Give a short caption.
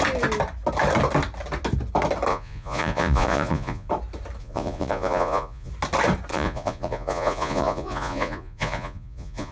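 Plastic sport-stacking cups being stacked and unstacked at speed, a rapid run of sharp clacks and clatters of cups hitting each other and the table during a timed cycle race.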